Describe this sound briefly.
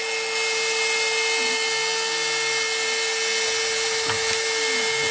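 X-Carve CNC router spindle running with a steady high whine as it routes half-inch MDF, with a lower tone that rises and falls as the machine moves.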